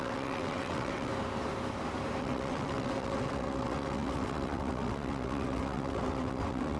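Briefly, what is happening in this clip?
Heavy lifting machinery running steadily.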